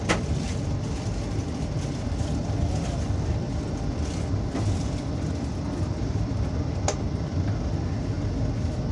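Steady rumble of a moving passenger train heard from inside the coach, with three sharp clicks standing out, one just after the start, one about seven seconds in and one near the end.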